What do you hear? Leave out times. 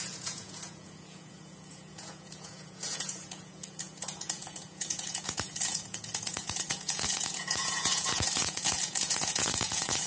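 Mustard seeds spluttering in hot oil in an aluminium pressure cooker.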